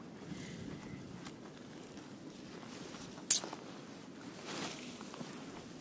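Handling noise from a spinning rod and reel: a few light clicks and one sharp click about halfway through, over a low steady outdoor background.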